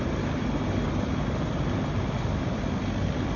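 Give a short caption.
Small turbine medical helicopter running on the ground: a loud, steady rush of engine and rotor with a thin high whine over it.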